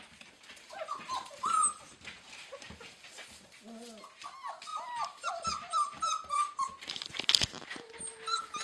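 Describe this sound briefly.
Several German shepherd puppies whimpering and squeaking.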